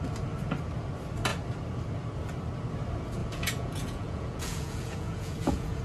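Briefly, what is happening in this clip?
Steady low background hum with scattered light clicks and taps of a spoon, chopsticks and ceramic dishes being handled while food is plated. A sharper double click comes late on.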